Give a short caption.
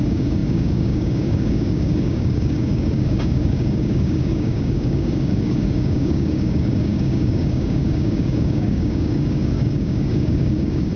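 Steady cabin noise inside a Boeing 737-800 on approach: a low, even rumble of airflow and the CFM56-7B jet engines.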